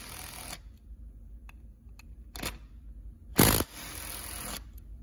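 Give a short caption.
Long driver loosening the screws that hold the aluminium crankcase halves of an Echo PB-770T two-stroke blower engine together.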